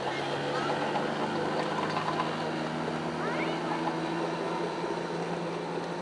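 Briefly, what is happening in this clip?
Outboard motor on a small wooden race boat running steadily at low speed.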